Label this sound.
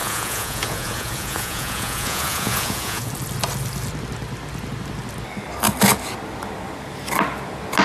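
frying food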